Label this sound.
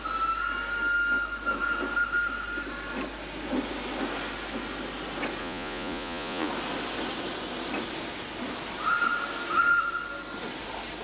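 steam locomotive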